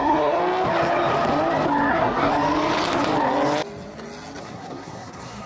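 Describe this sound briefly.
Car drifting.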